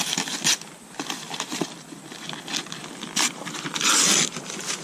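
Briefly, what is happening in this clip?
Brown paper wrapping being torn open and crumpled by hand, in irregular bursts of rustling and tearing.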